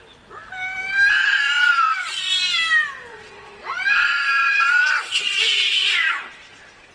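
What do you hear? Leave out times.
Angry cat yowling: a string of long, wavering, drawn-out meows one after another, with short breaks between them.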